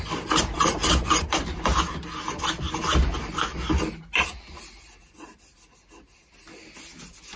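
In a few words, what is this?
hand plane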